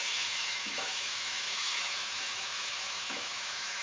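Wet tamarind paste sizzling hard in hot oil in a kadai, a steady loud hiss, as it is stirred with a wooden spatula; a couple of faint knocks of the spatula against the pan.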